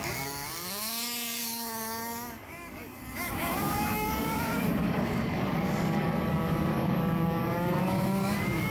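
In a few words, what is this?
RC car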